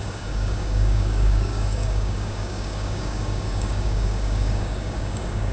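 Steady low rumble and hum of background noise with no clear event.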